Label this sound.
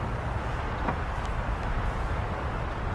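traffic ambience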